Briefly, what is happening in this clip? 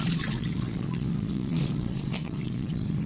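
Hands splashing and rinsing in a shallow muddy ditch.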